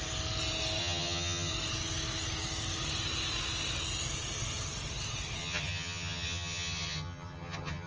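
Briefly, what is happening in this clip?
Water spraying from a garden hose nozzle on a low setting onto potting soil.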